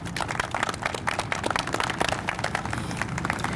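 Audience applauding: many quick, overlapping hand claps.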